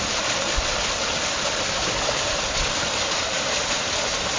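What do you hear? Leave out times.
Water jetting from a hose pipe onto the buckets of a small homemade water wheel as it spins, a steady rushing splash.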